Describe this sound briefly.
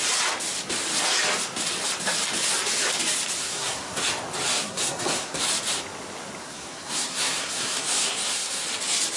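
Bristle paintbrush scrubbing and spreading wet asphaltum glaze across a finished wooden tabletop: soft, irregular swishing strokes with short pauses.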